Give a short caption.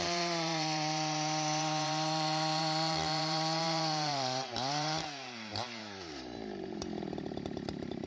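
Husqvarna 281XP two-stroke chainsaw with square-ground chain ripping lengthwise through a log at full throttle.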